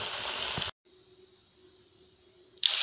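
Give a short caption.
Onion bonda batter deep-frying in hot oil, a steady sizzle.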